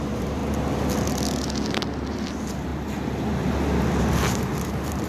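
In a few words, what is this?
machine hum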